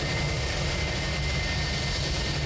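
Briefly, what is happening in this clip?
Jet airliner's engines passing close.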